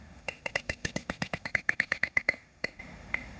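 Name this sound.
hammer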